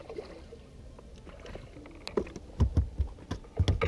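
A hooked bass splashing at the water's surface beside the boat, then from about two seconds in a run of heavy, irregular thumps and knocks on the boat, the loudest sounds here.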